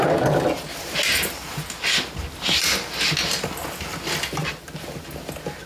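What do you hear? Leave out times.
Domestic sewing machine top stitching in two short runs.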